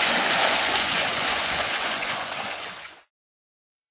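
Kayak paddle strokes splashing hard and water churning around the hull during a canoe polo sprint start. The sound fades and cuts off about three seconds in.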